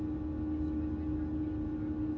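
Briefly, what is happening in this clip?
Airliner cabin noise during the climb after takeoff: jet engines and airflow make a steady drone with a strong constant hum over a low rumble.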